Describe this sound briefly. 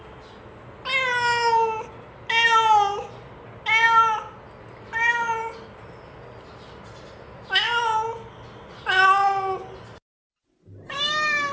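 Domestic cat meowing over and over.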